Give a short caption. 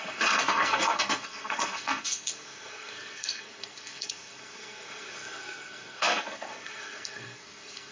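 Scattered small clicks and taps of metal hand tools and plastic model parts being handled.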